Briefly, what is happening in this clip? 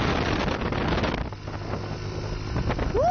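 Wind buffeting the microphone on a moving motorbike, with a low engine hum showing through when the wind eases.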